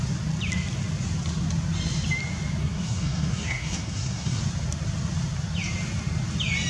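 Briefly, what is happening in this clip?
Steady low rumble throughout, with a bird repeatedly giving short calls, about eight of them, each dropping in pitch and ending on a brief level note.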